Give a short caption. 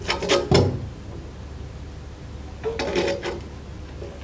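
Small metal handle fittings and a hex nut clinking and knocking against a wooden workbench during assembly of a knife handle.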